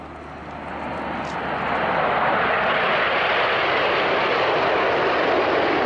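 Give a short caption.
Jet noise from the Red Arrows' nine BAE Hawk T1 jets, with their Adour turbofan engines, flying past in close formation.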